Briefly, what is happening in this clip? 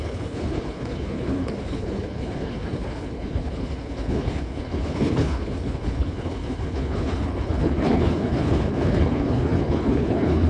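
Hankyu 7000-series electric train heard from inside the car while it runs: steady wheel-and-rail rumble with clacks over rail joints.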